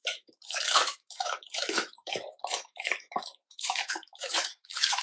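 A black Labrador retriever eating raw food, a raw chicken head among it, with wet smacking chewing and licking sounds coming in quick irregular bursts about two to three a second.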